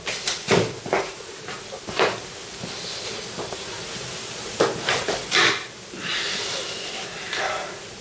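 Footsteps on a wooden floor and the knocks and rustles of a man sitting down and handling a leather pouch and a paintbrush at a wooden table. The knocks are separate and uneven, with the sharpest about five seconds in, followed by a soft rustle.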